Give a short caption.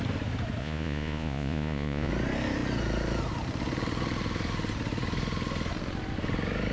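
Dirt bike engine running close to the microphone, its revs rising and falling as it rides over rough ground.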